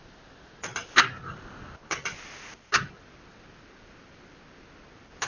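Computer mouse clicks: a handful of short, sharp clicks, some in quick pairs, with silence between them.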